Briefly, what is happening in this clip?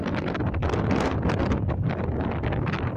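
Strong, gusty wind blowing across the microphone.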